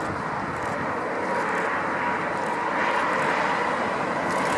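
Boeing 777-200LR's twin GE90 turbofans at takeoff thrust during the takeoff roll and rotation. A steady rush of jet noise with a thin whine on top grows louder as the airliner lifts its nose.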